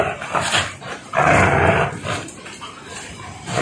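A dog growling as it tugs on a rope toy, in two rough bursts, the louder one about one and a half seconds in.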